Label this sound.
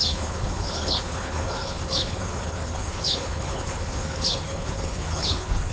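goose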